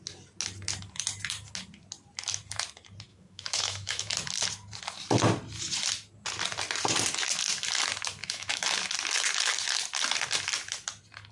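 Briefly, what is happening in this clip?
Cadbury chocolate bar wrappers crinkling and crackling as they are handled and turned over by hand, in several bouts with short pauses between.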